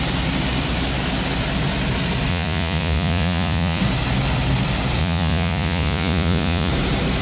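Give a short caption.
John Deere 4400 combine running steadily at working speed, heard from the cab, with its unloading auger out over a trailer emptying the soybean tank: a constant drone with a low hum under a steady rushing noise.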